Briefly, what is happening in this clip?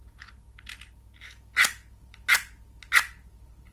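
A box of matches handled close to the microphone: scattered clicks, scratches and short rattling rustles as it is opened and matchsticks are taken out.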